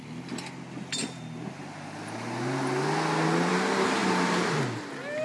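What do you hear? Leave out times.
Toyota Land Cruiser 60-series engine pulling under load up a rock climb, getting louder as it nears; the revs climb and hold.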